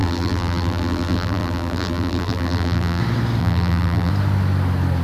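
An engine running steadily with a low hum, its pitch stepping up about three seconds in and dropping back shortly before the end, over a hiss of wind.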